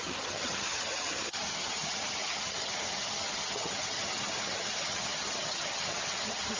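Steady rushing of a river running over stones, with a brief break about a second in, after which it carries on slightly quieter.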